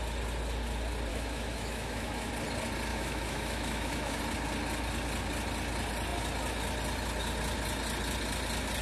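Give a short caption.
Diesel engine idling steadily, a deep, unbroken running sound with no change in speed.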